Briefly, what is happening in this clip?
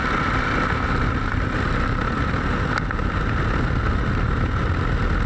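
Motorcycle running at road speed, its engine hum under a heavy rush of wind noise.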